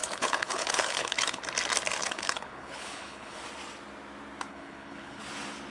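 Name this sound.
wrapper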